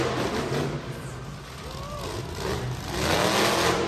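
Monster truck engine revving hard in two loud bursts, one at the start and another about three seconds in, its pitch rising and falling with the throttle.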